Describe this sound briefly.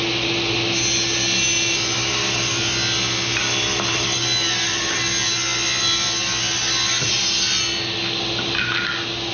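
Table saw ripping hard jatoba flooring into strips, its motor running steadily under the cutting noise of the blade in the wood.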